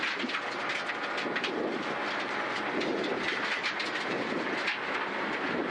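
Suzuki Ignis Sport rally car heard from inside its cabin at speed on gravel: its 1.5-litre engine runs hard under a steady rush of tyre and road noise, with loose gravel rattling against the underbody.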